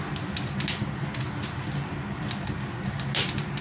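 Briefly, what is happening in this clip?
Wood fire crackling in the open firebox of a small cast-iron wood stove.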